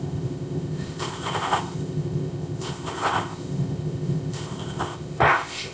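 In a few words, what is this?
glass on dough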